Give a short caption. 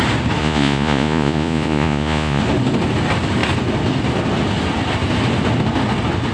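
Passenger train running at speed, heard from inside a coach by a barred window: a loud, steady rumble of the wheels on the rails with faint irregular clicks.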